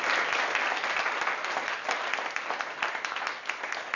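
Audience applauding: many hands clapping at once, the applause gradually thinning and fading toward the end.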